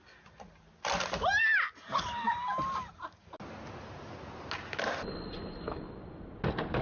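A man yells and there is a sudden crash as a tall wooden beam comes down with him onto a trampoline, with voices crying out around it.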